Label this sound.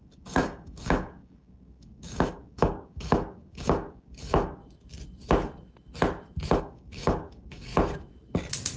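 knife chopping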